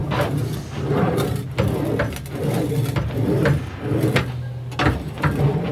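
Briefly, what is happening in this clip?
Sheet steel being rolled back and forth through an English wheel between the upper wheel and a slight-radius lower die, shaping a curve into a patch panel.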